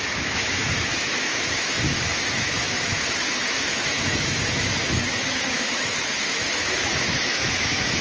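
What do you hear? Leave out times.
Waterfall: a steady rush of water falling over rock into a pool.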